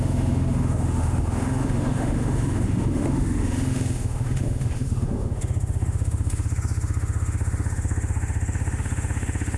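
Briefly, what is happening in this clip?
ATV (quad) engine running while riding, its pitch rising and falling with the throttle.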